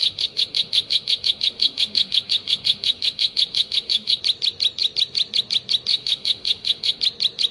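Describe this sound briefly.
Plain prinia (prenjak sawah) singing.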